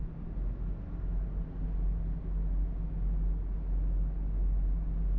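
Steady low drone of a large car ferry's engines while under way, with an even rushing noise over it.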